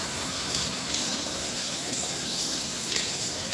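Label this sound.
hiss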